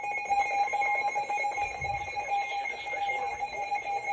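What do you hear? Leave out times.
Emergency Alert System two-tone attention signal, a steady alarm tone blaring from a Midland weather radio's speaker.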